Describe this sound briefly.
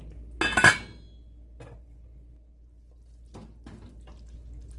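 Wooden spatula stirring a thick stew in a stainless steel pot, scraping and knocking against the pot.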